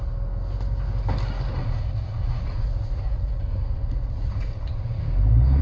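Off-road Jeep's engine running at low revs as it crawls over rocks, a steady low rumble that swells louder about five seconds in.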